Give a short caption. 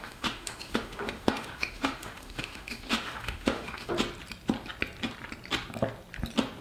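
A person chewing a mouthful of caviar-topped stuffed egg close to the microphone.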